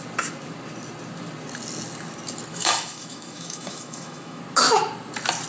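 A baby sneezing: a few short, sharp bursts of breath, the loudest about five seconds in.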